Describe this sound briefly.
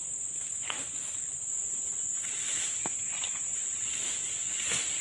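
Steady high-pitched drone of insects, with a few scattered footsteps and knocks on the plantation's leaf litter and cut fronds.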